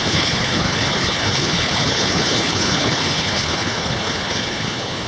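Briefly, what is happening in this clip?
Steady rushing of a flood-swollen river.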